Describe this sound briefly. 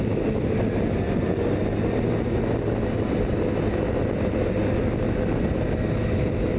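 Snowmobile engine running steadily at speed, heard from on board the sled, its pitch wavering only slightly over a steady rushing hiss.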